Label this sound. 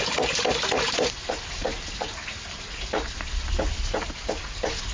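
cleaver chopping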